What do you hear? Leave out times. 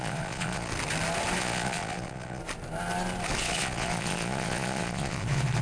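Ford Puma rally car's engine heard from inside the cabin, driven hard on a gravel stage.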